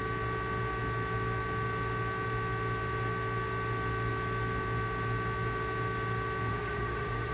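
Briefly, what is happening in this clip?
Steady low hum with a few faint, steady high tones over it: background room tone, with nothing else happening.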